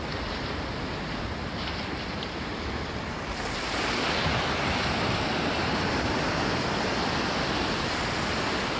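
Ocean surf breaking and washing through the shallows. It swells louder about three and a half seconds in as a wave breaks close by and its foam rushes in.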